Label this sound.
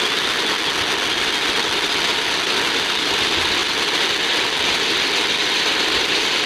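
firework fountain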